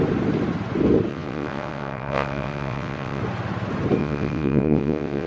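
A police motorcycle and a column of coaches driving slowly past. Engines run under steady road noise, which swells as the vehicles pass close, once about a second in and again around four to five seconds in.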